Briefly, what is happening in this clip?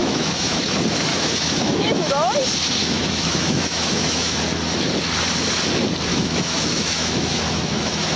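Motorboat engine running steadily under a constant rush of water along the hull and wind on the microphone. Several short rising-and-falling "oh" exclamations from people aboard come and go over it.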